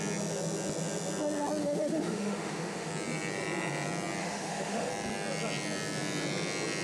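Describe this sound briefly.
Handheld electric engraving pen buzzing steadily as its tip cuts into an acrylic plate; the engraver runs straight off the mains at 50 hertz, so moving it too fast makes it skip.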